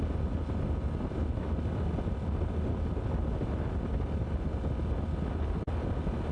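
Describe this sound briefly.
Suzuki DT55 two-stroke three-cylinder outboard running at a steady pitch under way, held at about 3000 rpm in limp mode caused by an oil-injection fault, with wind on the microphone.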